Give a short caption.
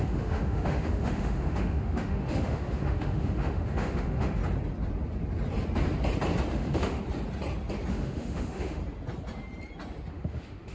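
New York City Subway R62A train rolling past the platform, its wheels clicking over the rail joints above a steady rumble.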